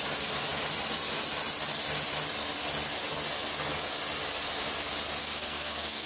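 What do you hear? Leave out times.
Kärcher electric pressure washer running steadily, its high-pressure jet hissing loudly as it blasts a patio chair, with the motor and pump humming underneath.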